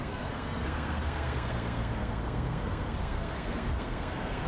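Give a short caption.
A car driving through city traffic: a steady low rumble of engine and tyre noise.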